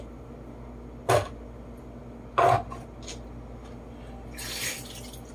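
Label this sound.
dishes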